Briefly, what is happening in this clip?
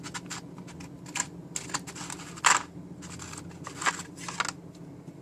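Clicks and rattles of a DDR3 ECC RAM module being handled and lifted out of its plastic packaging tray.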